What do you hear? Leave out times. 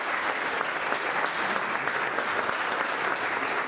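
Audience applauding, starting abruptly and holding steady.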